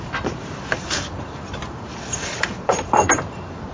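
Light clicks and metallic clinks of hands working at a wooden whirligig's metal drive shaft and rod fittings to take the shaft out. A few scattered clicks come first, then a quick cluster of louder, sharper clicks about three seconds in.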